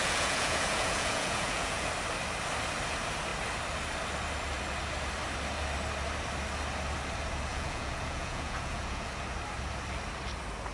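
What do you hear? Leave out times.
Heavy dump truck driving past close by through shallow muddy floodwater, its tyres churning the water.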